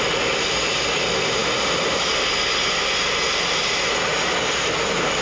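Sandblasting nozzle blasting abrasive grit at a narrowboat's steel hull to strip two-pack epoxy paint: a loud, steady rush of air and grit. The blast pot is running low on media.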